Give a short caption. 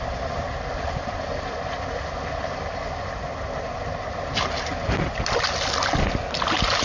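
Steady background hiss.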